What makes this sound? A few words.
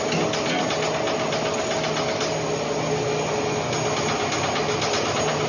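workshop machinery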